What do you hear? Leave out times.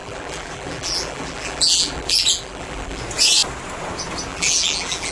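Caged lovebirds giving short, shrill chirps, about ten sharp calls at irregular intervals.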